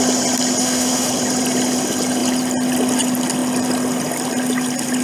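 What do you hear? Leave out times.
Small tiller-steered motor on a canoe's stern running steadily, a constant hum over the swish of water moving past the hull.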